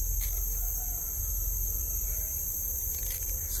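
Steady, high-pitched drone of a tropical forest insect chorus, over a low rumble.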